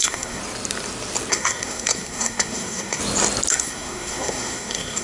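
Close-miked chewing of Caesar salad: crunching of lettuce and croutons with small wet mouth clicks. There are a few sharper clicks, the loudest about two-thirds of the way through.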